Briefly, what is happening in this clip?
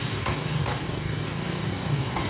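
Steady street traffic noise with motorbike engines running. Scattered sharp knocks come through it, the strokes of a cleaver chopping roast pork.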